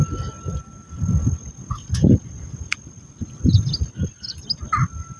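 A freshly caught fish being handled on grassy ground: irregular soft thumps and rustling, one stronger thump about two seconds in.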